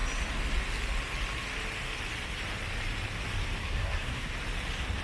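Street ambience dominated by road traffic noise, an even rumble with no distinct events.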